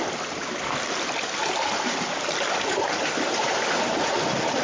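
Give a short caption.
Seawater lapping and sloshing against the rocks right beside the camera, in irregular surges with small splashes and crackles.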